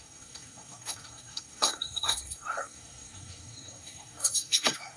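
Scattered metallic clinks and light knocks of tools and parts being handled on a diesel engine that is not running, with a quick run of them near the end.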